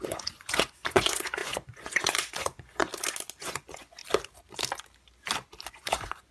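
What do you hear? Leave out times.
Slime being squeezed, pinched and stretched by hand: dense, irregular wet clicks, pops and crackles.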